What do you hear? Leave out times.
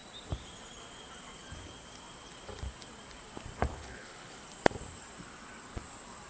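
Night ambience of steady, high-pitched insect chirring, broken by a handful of sharp, irregularly spaced clicks and knocks.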